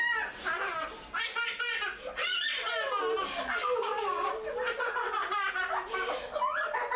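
A young child laughing and squealing without a break, high-pitched and rising and falling in pitch.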